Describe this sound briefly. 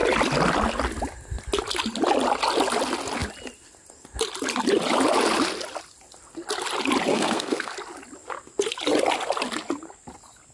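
Paddle strokes in calm river water.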